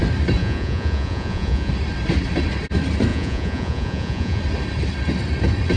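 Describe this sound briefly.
Freight train of tank cars rolling past close by: a continuous low rumble with the wheels clattering over the rail joints.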